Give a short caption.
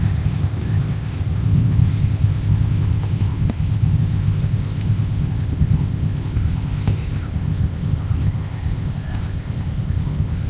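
Insects chirping in repeated trains of rapid, high-pitched pulses, over a steady low rumble.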